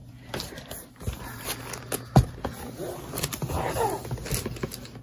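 Nail-strip set packages being handled and moved: scattered light taps and clicks, with one sharper knock about two and a half seconds in. A faint wavering pitched sound comes through in the second half.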